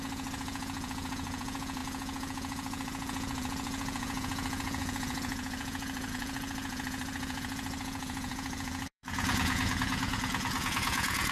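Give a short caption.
Fishing boat's engine running steadily with an even hum.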